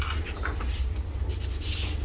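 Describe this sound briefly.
Paper pages of a printed brochure rustling as they are handled and flipped.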